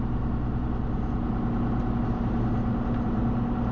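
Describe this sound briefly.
John Deere tractor's diesel engine running steadily under load as it pulls a five-bottom moldboard plow through the soil, heard from inside the cab.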